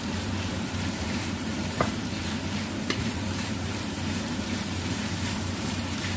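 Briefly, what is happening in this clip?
Chicken and lemon basil leaves sizzling in a nonstick frying pan as a wooden spatula stirs them, with a couple of sharp knocks of the spatula against the pan, over a steady low hum.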